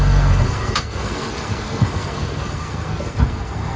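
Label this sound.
speedboat engine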